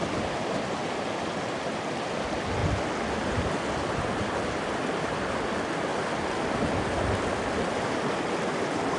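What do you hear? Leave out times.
Shallow mountain stream rushing over rocks, a steady even rush of water.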